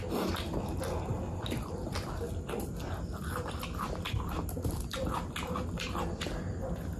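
Close-miked wet chewing and mouth smacking on a mouthful of mutton curry and rice, with frequent small clicks, and one much louder wet smack about half a second in.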